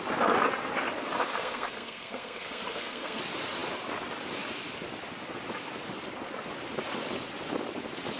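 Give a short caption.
Wind buffeting the microphone over a steady wash of lake waves.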